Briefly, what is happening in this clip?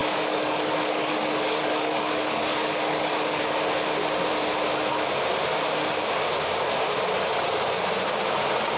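Cabin noise on the upper deck of a Volvo Olympian double-decker bus: a steady drone while it stands in traffic.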